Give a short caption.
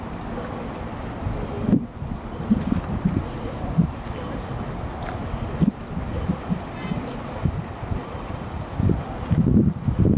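Steam whistle of the Minne Ha Ha paddlewheel steamboat sounding one long chime blast of several notes at once.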